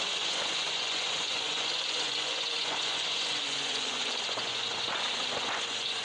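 Tracked snow groomer running as it drives along the trail: a steady engine drone with hiss and rattling. Its tone slides lower around the middle, and a few sharp knocks come near the end.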